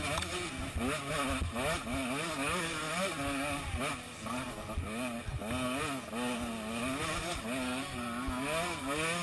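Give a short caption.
Two-stroke 125 cc enduro motorcycle engine (KTM 125 EXC) revving up and down over and over as the rider accelerates and shifts on a dirt trail.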